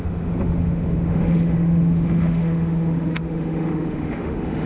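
An engine running steadily with a low, even hum. A single sharp click comes about three and a half seconds in.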